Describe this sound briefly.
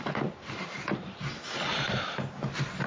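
Two wooden blocks being pushed together on Domino tenons and handled on a bench: wood rubbing and scraping against wood, with irregular light knocks as the joint seats.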